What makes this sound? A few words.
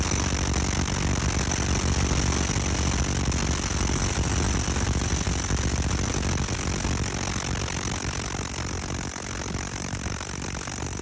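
jackhammer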